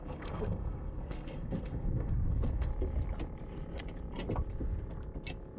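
Small fishing boat on open water: a low rumble of water and motion against the hull, swelling about two seconds in, under a faint steady motor hum. Light clicks and knocks of hands handling tackle and a small trout come through it.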